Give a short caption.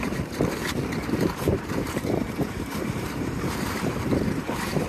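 Ski patrol rescue toboggan sliding over snow while towed by a skier, a continuous rushing scrape of the sled on the snow, with wind buffeting the microphone.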